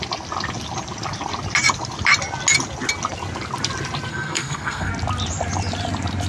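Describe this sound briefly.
Sesame chicken curry bubbling in a metal kadai.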